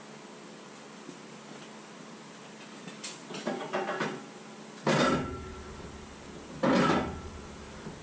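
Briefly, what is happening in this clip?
Irregular metal-on-metal clanks and bangs, about a dozen strikes each with a short ring, from steel bars and pipe rollers working a heavy cast-iron lathe off onto a skate.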